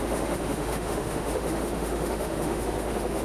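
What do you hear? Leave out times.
Helicopter running on the ground after landing with its rotors turning, heard from inside the open cabin: a steady, unchanging drone with a low hum and a fast flutter.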